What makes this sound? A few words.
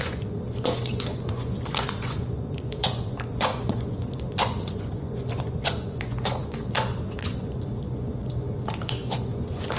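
slime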